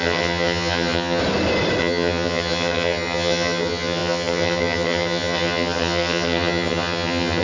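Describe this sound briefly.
Freight cars of a long mixed freight train rolling past at close range: a steady noise of steel wheels on rail, with a continuous high ringing squeal from the wheels over it.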